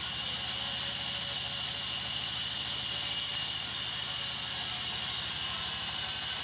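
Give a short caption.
Large vertical band saw ripping a log lengthwise. It makes a loud, steady high hiss of the blade cutting through the wood over a low hum from the drive.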